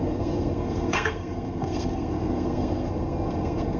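A single sharp metallic clink of kitchenware about a second in, from the butter knife, stainless steel bowl and metal baking tray being handled, with faint scraping and a steady low hum underneath.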